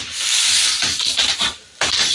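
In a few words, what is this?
plastic sheeting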